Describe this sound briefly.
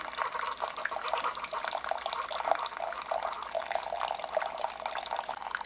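Keurig single-serve coffee maker brewing: a few clicks and knocks.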